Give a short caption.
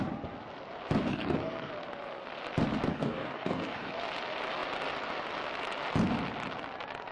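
Aerial fireworks going off: repeated heavy bangs of bursting shells over a continuous dense crackle of smaller reports.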